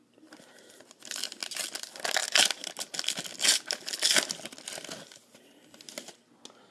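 A foil trading-card pack being torn open and crinkled by hand: a dense crackling rustle for about four seconds, starting a second or so in, that then drops to a few soft crinkles.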